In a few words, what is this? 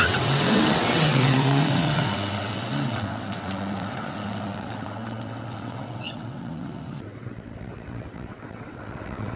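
car engine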